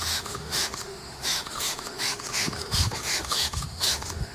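Hand trigger spray bottle spritzing about a dozen short sprays in quick succession onto a panel, over a steady high chirring of insects.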